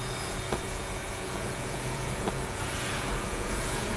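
Steady low background hum with a faint noisy haze, broken by two faint clicks, about a second in and again past the middle.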